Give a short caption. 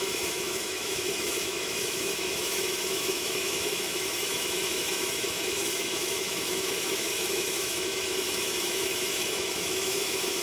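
Small waste-oil stove made from a fire extinguisher, burning steadily with a rushing burner noise under air forced in through a blower pipe, with a faint tone that wavers slowly in pitch. The flame is burning blue, the sign of complete combustion.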